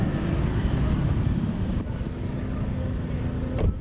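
Street traffic with vehicle engines running, and a single car door shut with a thump a little before the end.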